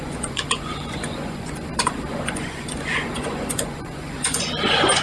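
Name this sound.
clicks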